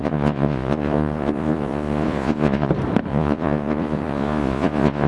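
Aerial fireworks display with shells bursting in quick succession. Many sharp bangs a second overlap a steady rumble.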